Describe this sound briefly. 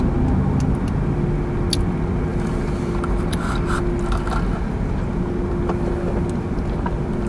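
Someone sipping brown-sugar boba milk tea through a wide straw and chewing the tapioca pearls, with small wet clicks, over the steady low hum of a car cabin.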